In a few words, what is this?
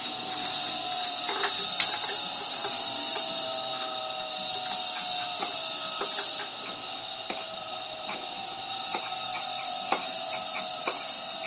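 sewing machine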